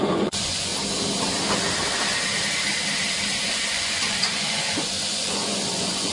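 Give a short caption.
Belt grinder running with a 440C stainless steel knife blade pressed against its abrasive belt: a steady hissing grind over a steady motor hum.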